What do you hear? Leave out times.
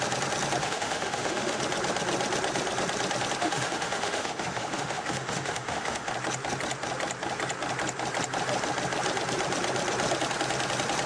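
Richpeace computerised embroidery machine stitching, its needle head running in a fast, even run of strokes.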